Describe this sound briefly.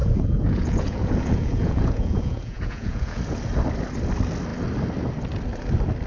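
Wind buffeting the rider-mounted camera microphone while a mountain bike rolls fast over a dirt trail, a steady low rumble from the tyres and ground, with scattered short knocks and rattles as the bike hits bumps.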